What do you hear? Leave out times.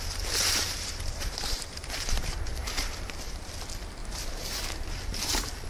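Footsteps crunching through dry leaf litter and brushing past twigs, uneven steps.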